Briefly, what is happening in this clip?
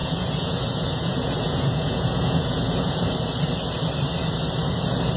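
Anest Iwata Classic Plus spray gun hissing steadily as air and paint are sprayed onto a car's body panels, with a steady low hum beneath.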